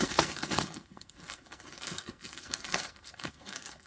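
Clear plastic packaging crinkling and rustling in short, irregular crackles as a silicone mat is pulled out of its bag by hand.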